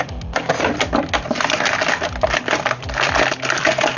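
Thin clear plastic packaging bag crinkling and crackling as it is handled and pulled open, a dense run of sharp crackles starting about half a second in.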